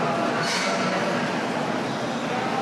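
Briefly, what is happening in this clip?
Show goats bleating several times, short held calls in among a murmur of crowd chatter in an arena.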